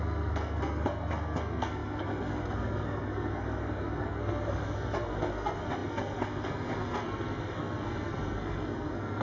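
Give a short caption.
Hydraulic breaker on a Volvo EC240B excavator hammering rock in a rapid, even series of blows, over the steady drone of diesel engines.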